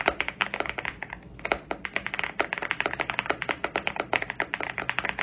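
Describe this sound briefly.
Fast typing on a gasket-mounted Evo80 mechanical keyboard with Oat linear switches on a polypropylene plate and PBT keycaps.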